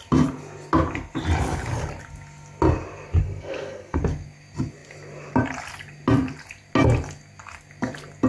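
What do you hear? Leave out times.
Wooden spoon stirring penne through tomato sauce in a pan.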